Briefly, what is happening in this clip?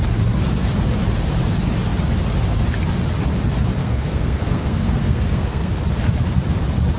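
Outdoor ambience: high-pitched insect chirping in short pulsing runs, with a few thin wavering bird chirps, over a steady low rumble.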